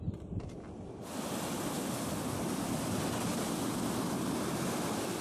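Sea surf breaking and washing up a beach: a steady, loud rush of waves that starts abruptly about a second in. Before it come a few soft low thumps and clicks.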